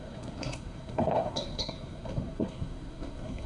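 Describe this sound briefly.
Small metallic clicks and clinks at irregular intervals as pre-loosened clutch-cover screws are backed out by hand and handled on a 66cc two-stroke bicycle engine.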